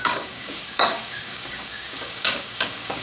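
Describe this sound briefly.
A metal spatula scraping and knocking against a wok as minced pork is stir-fried over a steady sizzle.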